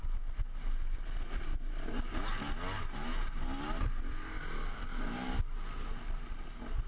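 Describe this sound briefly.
Dirt bike engine revving up and down repeatedly as the bike rides a rough, muddy trail, heard close up from a camera mounted on the bike, with frequent knocks and rattles from the bumps.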